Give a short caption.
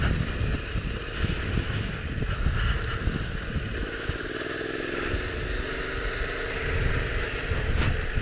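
Yamaha Ténéré 700's parallel-twin engine running as the bike is ridden along a dirt track, the engine note rising and falling with the throttle.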